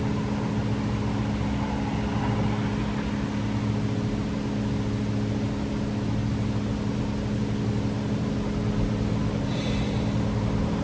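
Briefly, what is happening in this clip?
Idling vehicle engine giving a steady low hum that does not change.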